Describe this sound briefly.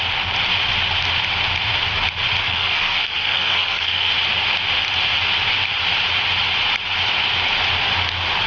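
A 2014 Ford Focus ST's turbocharged four-cylinder engine droning at track speed, heard from inside the cabin under a loud hiss of wet-road spray and heavy rain.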